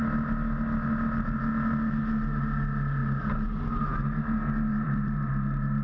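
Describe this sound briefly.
BMW R1200C motorcycle's boxer twin engine running at a steady cruising speed, a constant drone.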